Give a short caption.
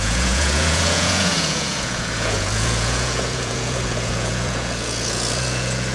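Kubota M4700 tractor's four-cylinder diesel engine running under way.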